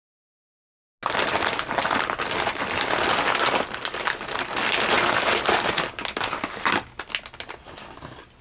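Complete silence for about a second and a half. Then a clear plastic zip-top bag crinkles and rustles as it is handled, with many small crackles. The crinkling thins to scattered crackles over the last two seconds.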